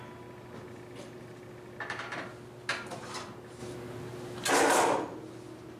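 Light knocks of props being shifted on a wooden tabletop, then one loud thud about four and a half seconds in as a desk globe is set down on the table, over a faint steady hum.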